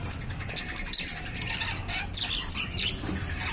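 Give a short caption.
Guinea pigs rummaging in and chewing a heap of fresh leafy greens: rustling leaves and quick crunching clicks.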